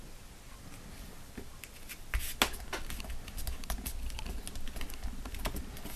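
Hands handling paper and pressing a small paper piece down onto a card on a cutting mat: scattered light taps and clicks, busier and louder from about two seconds in.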